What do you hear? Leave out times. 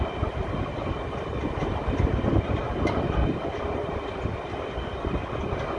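Steady mechanical rumble with a faint high whine from a movable dam's gate machinery as the gates are lowered into the river, mixed with wind buffeting the microphone.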